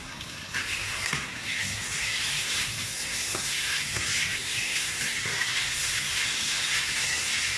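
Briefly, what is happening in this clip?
Diced chicken sizzling in a non-stick wok as it is stir-fried with a wooden spatula.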